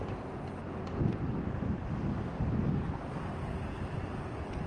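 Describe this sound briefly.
Low, uneven rumble of a powerboat's engine running out on the river, mixed with wind buffeting the microphone.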